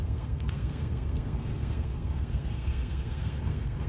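Pencil scratching lightly on watercolor paper as an outline is sketched, faint over a steady low room hum.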